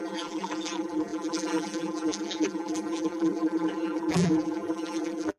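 Steady electrical hum of a countertop convection microwave oven running. About four seconds in, its door shuts with one sharp knock, and shortly before the end all sound cuts off abruptly.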